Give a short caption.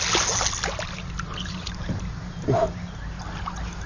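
Water sloshing and splashing close by.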